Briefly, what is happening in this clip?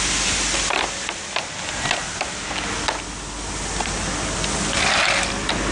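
EventDeck Ultra plastic turf-protection panels being laid on asphalt: a run of sharp plastic clacks and knocks as panels are set down and joined.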